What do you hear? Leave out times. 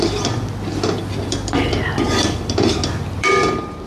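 Metal spoon stirring and scraping a thick spice masala in a metal kadai, with repeated scrapes and knocks on the pan as the ground spices are roasted.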